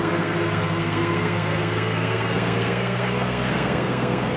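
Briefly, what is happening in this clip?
Landini 105 Power tractor's six-cylinder diesel engine running steadily under heavy load while driving a corn silage harvester.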